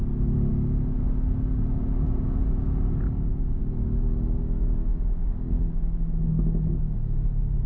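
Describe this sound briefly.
Porsche 718 GTS engine heard from inside the cabin while driven hard on track. Its pitch climbs under acceleration and drops sharply at each gear change, several times over.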